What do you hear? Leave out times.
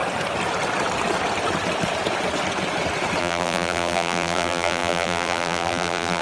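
A small stream running over rocks, with water trickling down a mossy rock into a shallow pool.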